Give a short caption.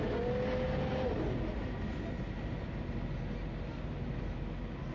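Friendship Boat's engine running with a steady low hum as the boat comes alongside the dock.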